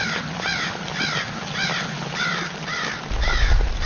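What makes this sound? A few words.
crow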